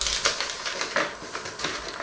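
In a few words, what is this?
paper bag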